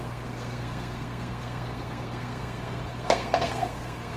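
Sliced parsnips sizzling steadily in browned butter in a pan over a high gas flame, over a steady low hum. A brief louder noise comes a little over three seconds in.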